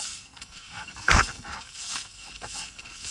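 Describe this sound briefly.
Footsteps wading through deep fresh snow: an irregular run of crunches and swishes with the rustle of snow pants.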